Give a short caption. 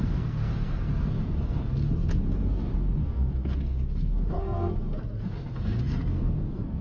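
Off-road 4x4's engine revving up and down as it drives through a shallow creek, with water splashing around the tyres.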